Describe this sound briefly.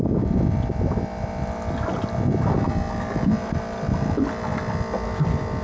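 Yamaha 90 outboard motor running steadily at low speed, with water knocking against the hull.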